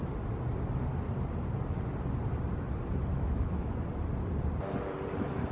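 Steady low outdoor rumble, with no bird calls heard. A faint steady hum joins about four and a half seconds in.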